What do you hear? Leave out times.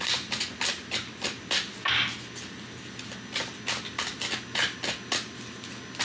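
A tarot deck being shuffled by hand: a run of short, crisp card clicks and flicks at an uneven pace.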